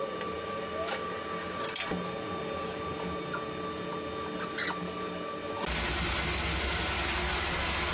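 Scattered light taps and clicks of air-conditioner installation work over a faint steady hum. About five and a half seconds in, a louder steady rushing noise with a low hum takes over.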